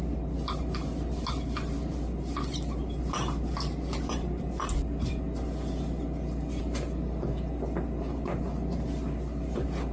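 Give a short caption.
Scattered light knocks and taps of a wooden rolling pin on a silicone baking mat over a wooden table as soft yeast dough is rolled out.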